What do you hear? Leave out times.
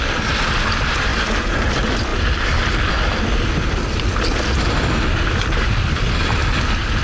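Wind buffeting the microphone of a bike-mounted action camera as a mountain bike descends a rocky dirt trail at speed, with the rumble of tyres on loose dirt and stones. A few sharp knocks and rattles from the bike over rocks.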